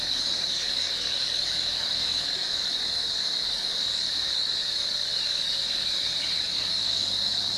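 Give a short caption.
Steady, high-pitched insect chorus that does not let up.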